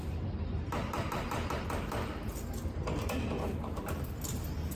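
Knuckles rapping on a wooden apartment door in a quick run of about eight knocks over a second, followed by a few fainter clicks.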